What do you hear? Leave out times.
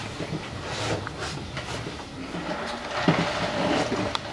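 People chewing and munching mouthfuls of taco, with irregular small clicks and rustles, over a steady low hum in the room.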